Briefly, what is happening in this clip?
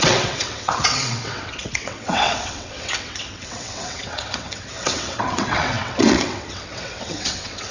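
Eating sounds: chewing and mouth noises as fried chicken and rice are eaten by hand, with scattered clicks and knocks against the food tray.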